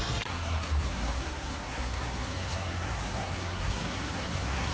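Wind buffets the microphone for the first half second, then steady rain falls with an even hiss.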